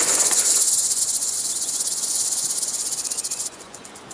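Rattlesnake rattling its tail: a rapid, high, dry buzz that cuts off suddenly near the end.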